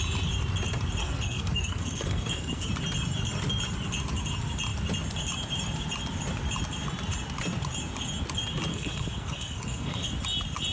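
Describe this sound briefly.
A cart horse's hooves clip-clopping at a steady pace on an asphalt city road as it pulls the cart, amid street traffic.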